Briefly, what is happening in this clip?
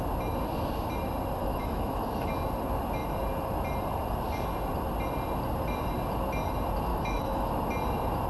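Two EMD SD70MAC diesel locomotives, two-stroke V16 engines, rumble steadily as they approach at low speed with a train.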